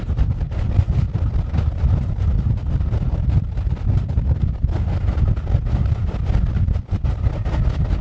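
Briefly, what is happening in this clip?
Steady low rumble of a moving train heard from on board, with heavy wind buffeting on the microphone.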